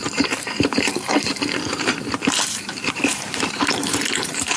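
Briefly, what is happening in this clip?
Close-miked eating sounds: wet chewing and smacking of canned ham, rolled omelette and rice, with short clicks of chopsticks and a spoon against the dishes.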